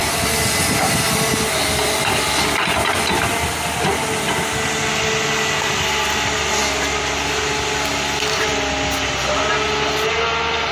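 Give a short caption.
Caterpillar 320D excavator's diesel engine running steadily under hydraulic load while it digs, its pitch shifting slightly as the arm works.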